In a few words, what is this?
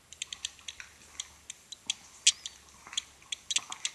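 clicks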